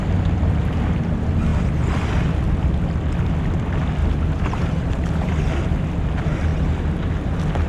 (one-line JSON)
{"title": "Molo, Punto Franco Vecchio, Trieste - gear squeeking, ship drone", "date": "2013-09-07 20:05:00", "description": "ambience at Molo 4, Punto Franco Vecchio. light waves, a squeeking ship at the landing stage, drone of a boat leaving the harbour.\n(SD702, AT BP4025)", "latitude": "45.65", "longitude": "13.77", "altitude": "29", "timezone": "Europe/Rome"}